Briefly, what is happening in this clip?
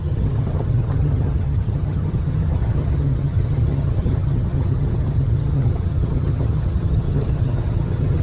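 Light airplane in flight, heard from aboard: steady drone of the engine and propeller with wind rushing over the microphone.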